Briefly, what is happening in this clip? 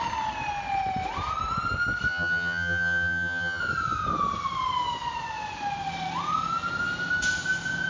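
Fire truck siren running.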